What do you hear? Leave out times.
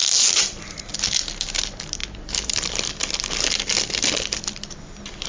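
Thin clear plastic bag crinkling and rustling as hands pull it open and handle a raw beef burger patty inside.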